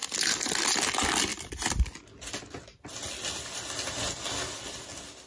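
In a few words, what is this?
card pack wrapper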